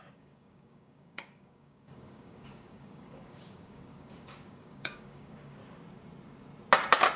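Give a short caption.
Metal tongs and ceramic plates clinking and clattering as food is served.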